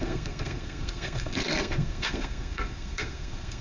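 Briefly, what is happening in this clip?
Irregular small metallic clicks and taps of a screwdriver and mounting screws on a metal CPU tower cooler as its screws are threaded in by hand, with a few sharper knocks now and then.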